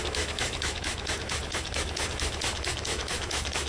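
Handheld trigger spray bottle squeezed over and over, misting water onto freshly sown seeds in potting soil: a quick, even run of short sprays, several a second.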